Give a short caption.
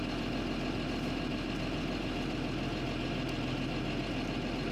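Claas Jaguar 950 self-propelled forage harvester chopping maize, with a tractor hauling the silage trailer alongside; the engines run in a steady drone with a constant hum.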